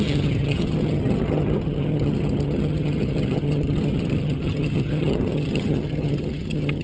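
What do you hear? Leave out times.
Chumba VF2 mountain bike ridden fast down a dirt singletrack: tyre roar and rattling over the ground mixed with wind rumble on a helmet-mounted microphone.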